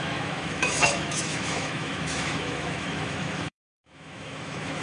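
A spatula stirring and scraping through a cooked potato and pointed gourd curry in a kadhai, the thick gravy sizzling steadily, with a few sharper scrapes against the pan. The sound drops out briefly about three seconds in, then fades back.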